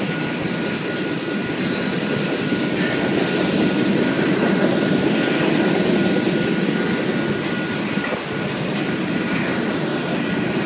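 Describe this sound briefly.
Freight train cars rolling steadily past: a continuous rumble of steel wheels on rail with scattered clicks at the rail joints, over a thin steady high whine.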